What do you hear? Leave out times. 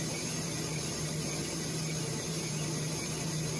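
Colchester Chipmaster lathe running steadily, its tool turning a cast iron flywheel.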